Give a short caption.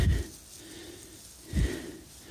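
A person breathing heavily close to the microphone.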